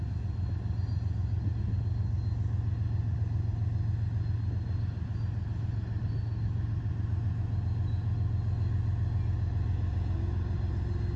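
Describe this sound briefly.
Freight train rolling past, a loaded gravel train led by an Iowa Interstate diesel locomotive, making a loud, steady low rumble.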